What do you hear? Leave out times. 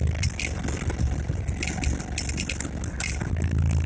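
Car subwoofers playing deep, pulsing bass from a hip-hop track, heard from outside the car.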